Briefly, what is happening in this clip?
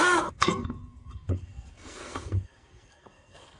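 Impact wrench spinning off the wheel's lug nuts in several short trigger bursts, the motor's whine rising and falling within each burst.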